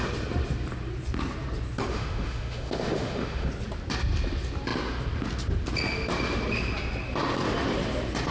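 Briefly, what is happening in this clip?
Tennis rally.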